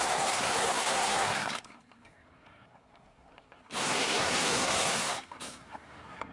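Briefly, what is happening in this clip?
A car tyre rolling over and crushing dry egg noodles.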